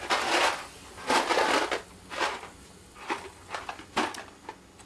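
Handling noise: irregular crunching and rustling bursts, about half a dozen, with short pauses between.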